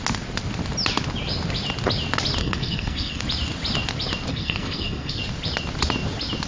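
Wood fire crackling with sharp, irregular pops under an iron griddle. From about a second in until near the end, a bird calls in a fast, even series of short falling chirps, about three a second.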